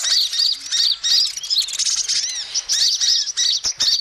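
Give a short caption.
Sunbird lure call (suara pikat) of 'kolibri ninja' and crimson sunbird (sepah raja): dense, rapid high-pitched twittering and chirping, many short notes overlapping almost without a break.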